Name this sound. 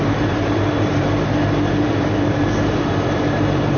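machine hum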